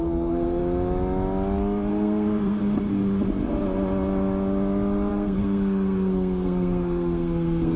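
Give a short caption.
Kawasaki Ninja sport bike engine on the move, its pitch rising and falling with the throttle.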